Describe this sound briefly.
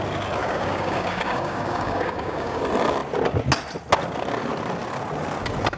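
Skateboard wheels rolling on asphalt and concrete, broken again and again by sharp pops and clacks as the board is snapped and landed.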